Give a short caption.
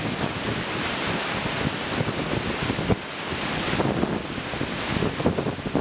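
Rupse waterfall in heavy flood: muddy water crashing down the rock face in a loud, dense, steady rush, with wind buffeting the microphone.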